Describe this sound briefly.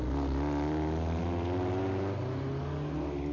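Modified cars accelerating hard away one after another, their engines revving up through the gears, the pitch climbing and dropping back at each shift. The sound breaks off sharply a few times between cars.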